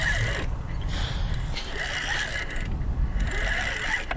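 Spinning reel working against a hooked fish: a ratcheting whir of the reel's gears and drag in repeated bursts of under a second each.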